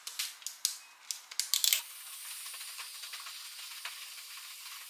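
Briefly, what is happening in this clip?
Cola fizzing as it is poured from a plastic bottle into a glass.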